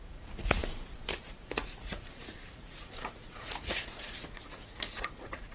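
Rustling and handling noises from hands and cloth moving close to a clip-on microphone: a sharper knock under a second in, then a string of soft clicks and rustles.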